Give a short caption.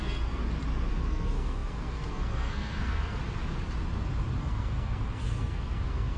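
City street traffic.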